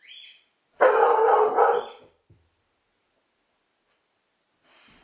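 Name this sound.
dog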